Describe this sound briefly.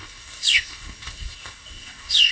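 Birds chirping: short, high calls that fall quickly in pitch, coming in runs of several at a time, with a low rumble underneath at times.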